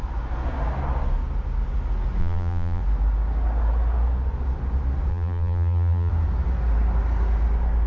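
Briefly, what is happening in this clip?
Car driving through city traffic: a steady low road and engine rumble.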